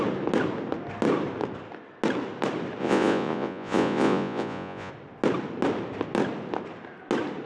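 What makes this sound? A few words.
fireworks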